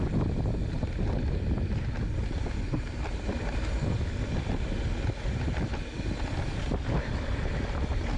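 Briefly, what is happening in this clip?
Wind buffeting the camera microphone, mixed with knobby 29-inch mountain-bike tyres rolling fast over a dry dirt trail during a downhill run.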